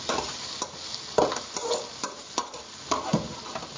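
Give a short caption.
Rabbit and pork pieces sizzling steadily as they brown in a metal pot, with a metal spoon scraping and knocking against the pot in repeated irregular strokes as the meat is stirred.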